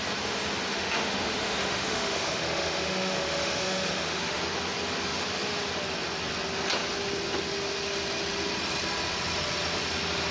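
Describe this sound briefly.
Hitachi hydraulic excavator digging.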